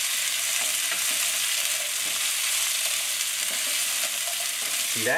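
Cauliflower florets frying in oil in a hot pan, a steady sizzle, while a wooden spatula stirs and scrapes them around the pan.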